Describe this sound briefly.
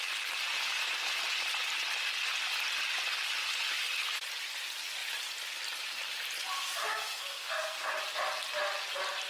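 Pork pieces deep-frying in a wok of hot oil.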